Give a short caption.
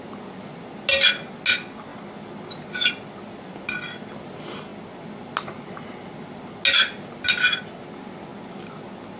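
Metal knife and fork clinking and scraping against a ceramic plate while cutting pancakes: scattered short ringing clinks, some in quick clusters of several.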